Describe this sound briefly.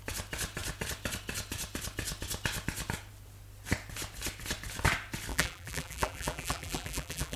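A deck of tarot cards being shuffled by hand, faintly: runs of rapid card flicks broken by four short pauses.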